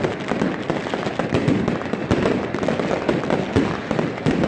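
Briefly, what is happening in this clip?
Many fireworks and firecrackers going off at once: a dense, unbroken barrage of bangs and crackles.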